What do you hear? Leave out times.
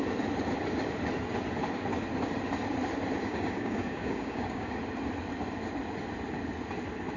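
R46 subway train rolling past on the open track, steady wheel and rail noise.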